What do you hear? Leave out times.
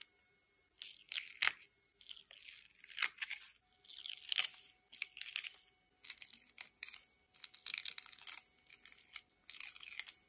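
Self-adhesive vinyl sheet being picked at with a weeding tool and peeled and pressed down by gloved hands: quiet, irregular crackling, scratching and peeling, with small clicks.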